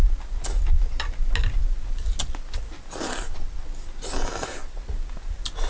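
Cold naengmyeon noodles being slurped up close to the microphone: three long hissing slurps in the second half, between many short sharp eating clicks, over a steady low hum.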